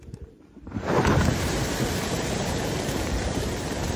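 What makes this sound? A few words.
pigeon wings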